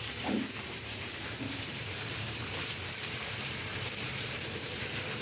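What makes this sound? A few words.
rain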